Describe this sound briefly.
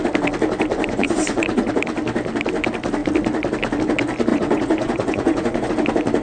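Pieces of peeled taro root and water sloshing and rattling inside a sealed plastic box that is shaken hard back and forth by hand, in a fast, steady rhythm. This is the shaking that draws the sticky starch out of the raw taro.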